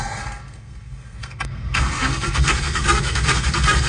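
LS V8 in an S10 burnout truck being started: a click, a couple of quieter seconds, then the engine catches about two seconds in and runs with a rapid, uneven, lumpy beat as it is fired up cold.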